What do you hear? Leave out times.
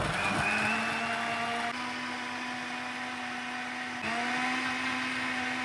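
Countertop blender blending a strawberry milkshake of strawberries, yogurt and milk.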